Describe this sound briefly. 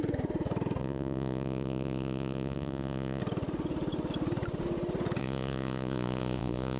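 Predator 212 single-cylinder four-stroke engine on a Coleman CC100X mini bike, governor removed and stage 1 kit fitted, running hard with an even, rapid firing pulse.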